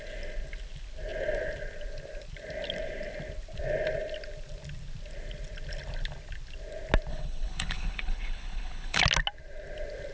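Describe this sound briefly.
Muffled underwater water noise picked up by a submerged camera.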